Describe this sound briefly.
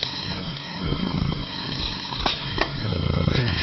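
Domestic tabby cat purring close to the microphone.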